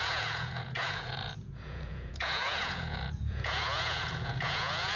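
KEELAT cordless electric mini chainsaw cutting into a branch in three bursts of about a second each, with short breaks between.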